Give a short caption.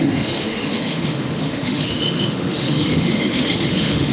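Outdoor ambience of birds chirping and calling.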